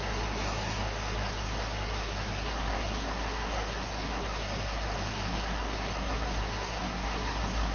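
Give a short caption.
Engine of an Oil&Steel aerial work platform running steadily with a low hum while the boom moves the basket.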